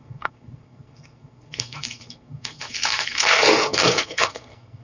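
Trading cards being handled and thumbed through by hand: papery crinkling and rustling that starts in short bits a little under two seconds in and is loudest for a second or two near the middle.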